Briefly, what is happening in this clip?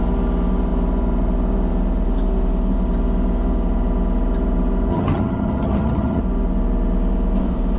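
An engine running steadily at an even, unchanging speed.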